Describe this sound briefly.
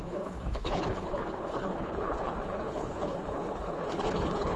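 Electric bike riding over a dirt road: a steady electric-motor whine over tyre noise and the rattle of the bike and its cargo crate, with a few sharp knocks from bumps.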